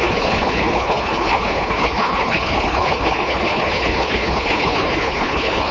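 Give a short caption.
Indian Railways express train.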